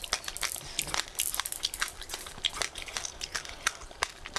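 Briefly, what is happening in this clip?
Close-miked biting and chewing of a yellow, black-seeded treat on a stick: dense crackling and crunching, with many small clicks all through.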